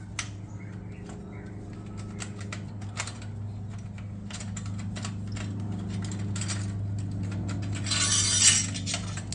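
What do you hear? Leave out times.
Irregular metallic clicks and clinks of hand tools against motorcycle exhaust hardware as a bolt on the exhaust is loosely done up.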